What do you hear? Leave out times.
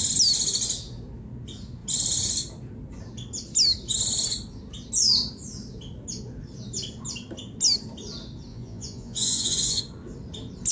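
Female white-eye (pleci) calling.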